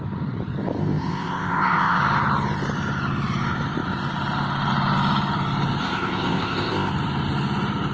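Farm tractor engine running steadily, growing louder about one and a half seconds in.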